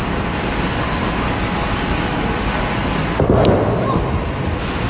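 Steady bowling-alley din, then about three and a half seconds in a sharp thud as a released bowling ball lands on the lane.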